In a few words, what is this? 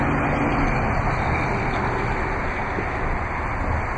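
traffic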